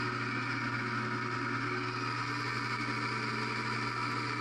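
Craftsman four-speed drill press with its half-horsepower motor running unloaded at stock speed, the spindle and hole saw spinning freely: a steady hum.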